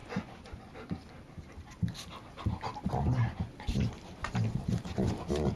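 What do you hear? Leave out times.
Two dogs play-fighting: panting and low, rough growling with scuffling knocks as they wrestle on the carpet.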